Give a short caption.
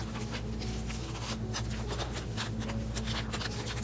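Photocards being slid into plastic binder sleeve pockets: light, irregular rustling and soft clicks of card and plastic, over a faint steady low hum.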